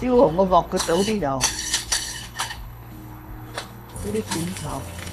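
Metal spatula scraping and clinking against a stainless steel wok, with a light sizzle of hot oil as garlic and ginger go in. A brief pitched sound sits in the first second and a half.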